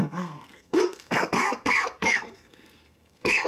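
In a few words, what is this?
cough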